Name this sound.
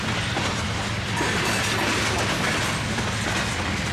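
freight train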